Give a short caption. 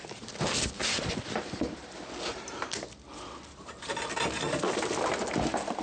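Irregular knocks, clinks and scrapes of hand work beneath a traction engine.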